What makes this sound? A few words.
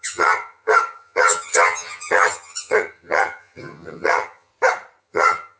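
dog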